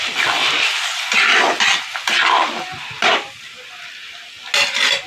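Onion-tomato masala sizzling in a metal kadai as ground spices go in, then a flat metal spatula scraping and stirring through it, with a few sharp clinks of the spatula against the pan about three seconds in and again near the end.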